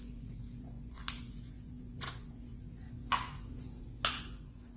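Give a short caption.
Children's hands slapping and pressing into a puddle of glue slime on a tiled floor.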